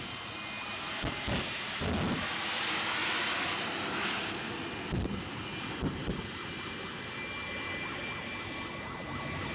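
Jet-powered pickup truck's jet engine running with a steady jet roar as the truck drives along the runway, broken by several sharp bangs, the loudest about four and a half to six seconds in.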